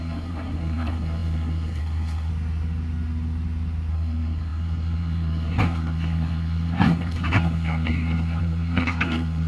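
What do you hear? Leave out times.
JCB 210LC crawler excavator's diesel engine running steadily as the machine works.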